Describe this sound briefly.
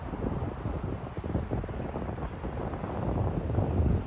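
Wind buffeting the microphone in irregular low gusts.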